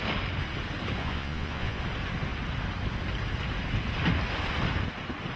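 Wind buffeting the microphone over choppy open water, with a few brief splashes from a school of Pacific white-sided dolphins leaping and surfacing.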